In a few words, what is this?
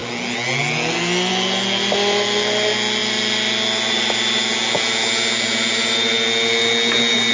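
rotary tool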